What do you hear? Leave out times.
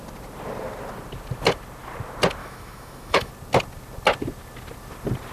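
Staple gun firing five staples through canvas into a wooden stretcher bar.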